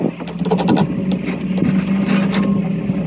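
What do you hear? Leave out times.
Sand and tools scratching and scraping around a freshly sand-cast metal goose as it is brushed and pried out of the mould: many short dry scratches, over a faint steady hum.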